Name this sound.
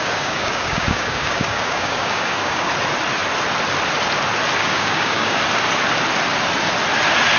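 rain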